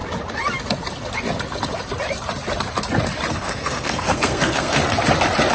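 Pedal boat's paddle wheel and pedals turning, a rapid run of clicks over churning water that grows louder in the second half.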